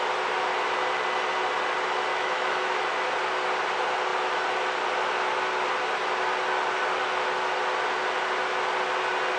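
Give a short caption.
Steady hum and hiss of video projector cooling fans, with several faint whining tones held level throughout.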